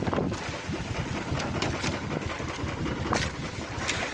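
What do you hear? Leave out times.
Wind buffeting the microphone and water rushing past a small outrigger sailboat under way, with several sharp slaps of water against the hull.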